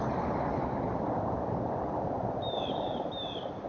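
Outdoor background: a steady rushing noise that swells and then fades near the end, with a bird giving short, high, falling chirps in a quick pair late on.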